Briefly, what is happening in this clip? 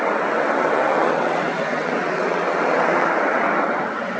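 Engines of a small box truck and a pickup running as they drive slowly past at close range.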